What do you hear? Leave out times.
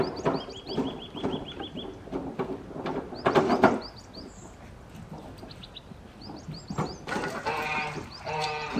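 Farm animals calling repeatedly.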